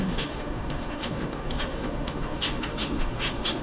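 Stylus writing on a tablet: a run of short, irregular scratches and taps of the pen tip as words are written out by hand.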